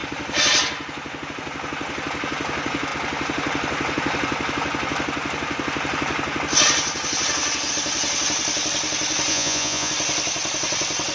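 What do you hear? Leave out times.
Engine-driven homemade circular sawmill running steadily while its blade rips a coconut-wood log lengthwise.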